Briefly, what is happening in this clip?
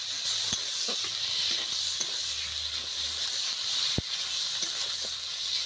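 Snail meat sizzling as it fries in hot oil and spice paste in a steel wok, with the steel spatula scraping and clicking against the pan as it is stirred.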